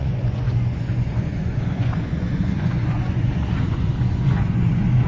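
Wind buffeting the microphone: a low, steady, fluttering rumble, with a few faint ticks.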